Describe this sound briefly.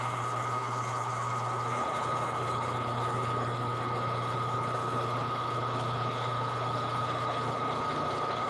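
Benchtop mill-drill running steadily with a hum and a high whine while its drill bit bores into a metal oil pump housing.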